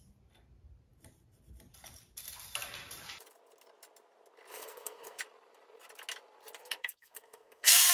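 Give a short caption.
Corded jigsaw cutting through a softwood 2x4, its motor whine steady under the blade's rasping, in two runs.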